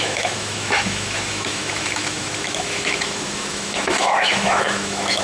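A whispered voice among scattered small clicks and taps, with a denser, louder stretch about four seconds in.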